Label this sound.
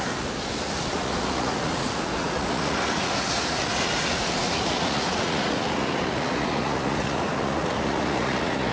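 waterfall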